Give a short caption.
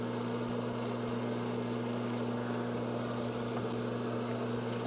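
Sunnen honing machine running with a steady hum while its oiled stones grind inside a 1979 Suzuki TS125 cylinder that is worked back and forth along the spinning mandrel.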